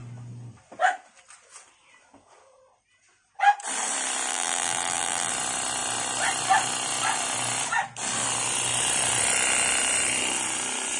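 INGCO CPWLI20082P cordless lithium-ion pressure washer running and spraying a water jet, starting about three and a half seconds in, with the motor-driven pump giving a steady buzzing whine over the hiss of the spray. It stops for a moment about two-thirds of the way through as the trigger is let go, starts again, and cuts off at the end.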